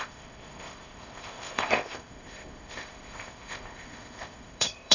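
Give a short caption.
Plastic packaging and tape being pulled off small parts by hand, crinkling and snapping in irregular bursts, with occasional light clinks of small metal parts.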